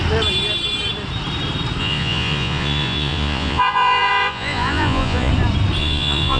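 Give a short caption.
Street traffic with vehicle horns honking.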